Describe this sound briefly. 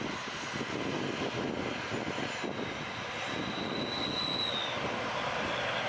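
Boeing 737-800's CFM56 jet engines running as the airliner lines up on the runway.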